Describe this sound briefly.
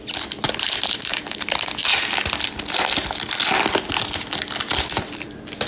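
Shiny foil wrapper of an Upper Deck Series 2 hockey card pack crinkling and tearing as it is ripped open by hand.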